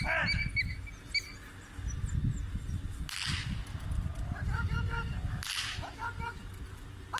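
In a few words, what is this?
gunshot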